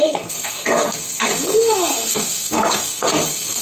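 Chicken sukka masala frying in a pan with a steady sizzle, stirred in about five scraping strokes that mix in grated coconut and turmeric.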